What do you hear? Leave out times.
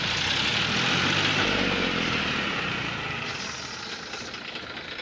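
TAFE 1038 DI Tonner tractor's diesel engine idling with a steady knocking rhythm.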